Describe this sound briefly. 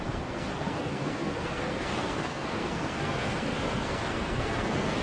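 Whitewater river rapids rushing, a dense steady noise of churning water.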